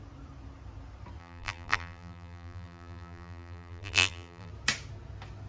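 Sharp clinks of a metal spoon against a stone-coated nonstick wok, two close together about one and a half seconds in and two louder ones near the end, over a low steady hum.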